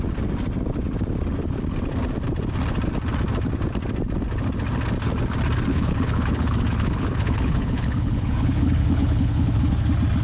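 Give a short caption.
Harley-Davidson Fat Bob's V-twin under way, with wind rushing over the microphone.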